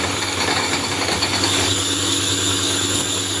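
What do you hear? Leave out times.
An electric motor spinning up.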